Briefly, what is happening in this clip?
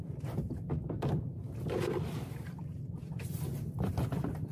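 Fishing net being hauled into a small boat by its rope: irregular knocks and thumps against the hull over a steady low wash of wind and water.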